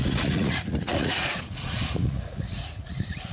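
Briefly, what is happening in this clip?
Arrma Typhon 1/8 electric RC buggy on a 6S battery being driven across a grass track, its motor and drivetrain running rough over the turf.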